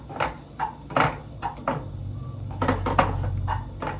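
Wooden spatula stirring and scraping a thick mix of roasted wheat flour, ghee and jaggery in a frying pan: a run of short scraping strokes, two or three a second. A low hum comes in for a couple of seconds in the middle.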